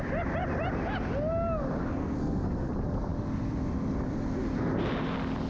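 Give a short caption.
Motorboat engine running steadily under way, with wind and rushing water noise.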